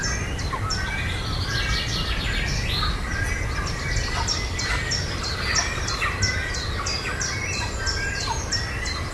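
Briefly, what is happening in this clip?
Many birds calling without a break in a Great Cormorant nesting colony: a dense chorus of short chirps and squeaks, with fast high ticking rattles above them and a low rumble underneath.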